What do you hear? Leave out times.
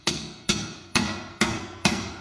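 Hand hammer striking a steel rod held in tongs on an anvil, in quick runs of blows with the anvil ringing, broken by pauses and scattered single strikes.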